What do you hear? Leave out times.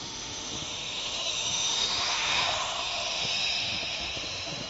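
Electric motors and gearing of a BuWizz-powered LEGO RC café racer motorcycle whining as it drives past.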